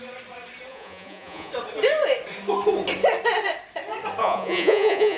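A woman's voice chuckling and vocalizing without clear words, starting about one and a half seconds in after a quieter stretch.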